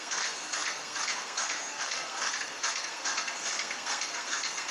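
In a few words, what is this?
ticking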